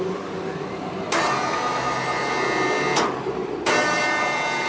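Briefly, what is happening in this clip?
An electric motor whining in several stretches, stopping and restarting a few times, with steady high tones over a rushing mechanical noise.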